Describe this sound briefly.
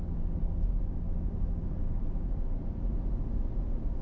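Steady low rumble of a car driving at road speed, heard from inside the cab: tyre and engine noise with no breaks.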